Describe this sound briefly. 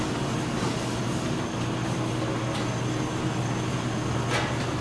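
Bottling-line machinery running with a steady mechanical hum and hiss, broken by a few scattered sharp clicks.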